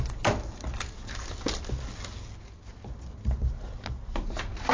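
Hands opening a cardboard trading-card hobby box and lifting out its wrapped packs: cardboard and wrapper handling with scattered light rustles and clicks, and sharper snaps about half a second in and near five seconds.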